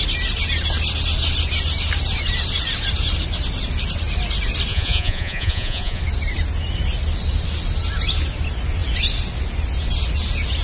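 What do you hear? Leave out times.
Outdoor ambience of many short bird chirps and calls throughout, over a steady high whine like insects and a low rumble of background noise.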